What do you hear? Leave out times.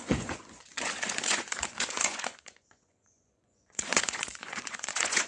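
Cardboard box and plastic-wrapped product packs being handled and pulled out, crinkling and rustling in several bursts with silent gaps between.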